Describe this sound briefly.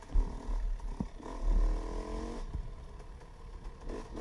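KTM 300 XC-W two-stroke single-cylinder dirt bike engine being ridden, revving up and down in repeated surges.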